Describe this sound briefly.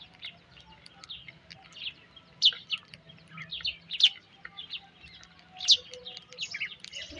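A mixed flock of rose-ringed parakeets and house sparrows calling while feeding.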